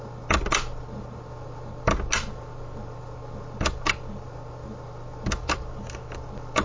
Sound effects > Other mechanisms, engines, machines
MECHClik-Blue Snowball Microphone Portable CD G Karaoke Player, Power Button, Press, On, Off Nicholas Judy TDC
A portable CD-G karaoke player power button being pressed on and off.
karaoke-player, portable, press, off, foley, Blue-Snowball, cd-g, button, power, Blue-brand